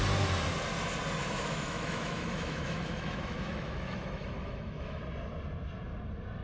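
Airbus A321LR airliner's jet engines at takeoff power: a steady rushing noise with faint whining tones, which starts after a brief gap and slowly weakens before fading out at the end.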